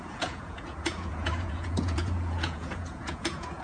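Automatic donut machine running, its batter depositor clicking about twice a second as it drops dough rings into the hot oil, over a steady low hum.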